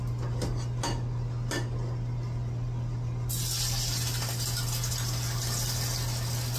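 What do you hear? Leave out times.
A spatula clicks against a small bowl a few times as food is scraped out.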